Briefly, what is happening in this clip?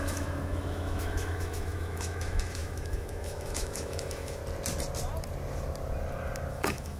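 Airsoft guns firing.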